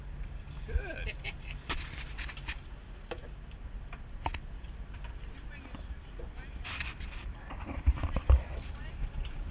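Steady low rumble of a sportfishing boat under way, with wind on the microphone. Scattered sharp clicks and knocks on deck are heard throughout, and two heavier low thumps come a little after seven and a half seconds in.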